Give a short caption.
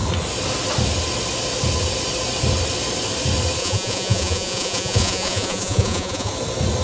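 Roders RXU1000DSH five-axis machining center running, with a steady hiss.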